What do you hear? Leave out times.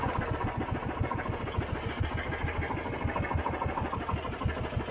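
Small fishing boat's engine running steadily, with a fast, even chugging beat.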